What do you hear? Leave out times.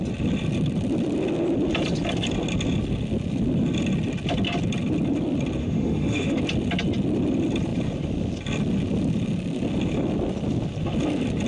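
Steady rumble and wash of a fishing boat at sea: engine and water noise with wind on the microphone.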